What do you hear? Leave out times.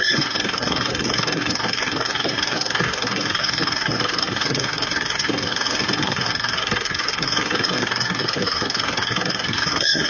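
Isuzu NPR truck engine idling steadily, with a steady high whine over it; the truck's air-conditioning compressor is faulty.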